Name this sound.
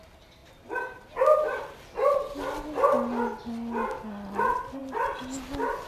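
dog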